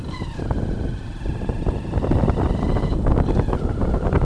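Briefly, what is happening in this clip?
Hero Honda motorcycle's small single-cylinder engine running while riding a rough dirt track, with occasional knocks as the bike goes over bumps.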